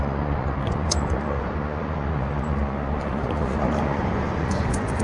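Steady rumble of road traffic, with a few faint small clicks.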